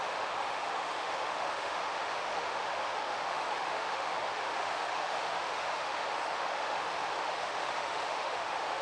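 Steady outdoor background noise: an even, unchanging rushing, with a few faint, very high chirps scattered through it.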